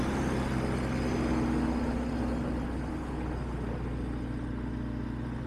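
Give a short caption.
Diesel engine of a 2016 JCB 260 skid steer loader running while the machine drives and turns, its pitch rising and falling with the throttle.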